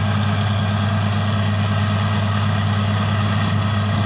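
Truck-mounted borewell drilling rig running steadily: a constant low engine and compressor drone, with an even hiss as compressed air blows dust and water out of the borehole.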